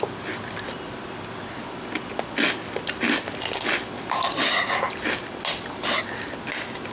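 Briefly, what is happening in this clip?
A metal spoon clinking and scraping in a plastic bowl of ice cream, with the lip smacking and chewing of someone eating it, in irregular clicks and short scrapes.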